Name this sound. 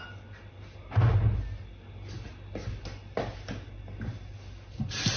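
water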